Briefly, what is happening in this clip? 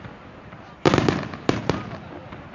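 Aerial firework shells bursting overhead.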